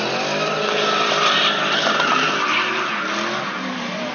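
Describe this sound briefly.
Drift cars sliding under power: high-output engines revving up and down over and over, with tyres screeching.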